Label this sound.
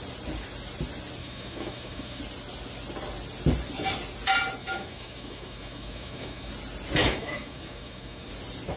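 kitchen sounds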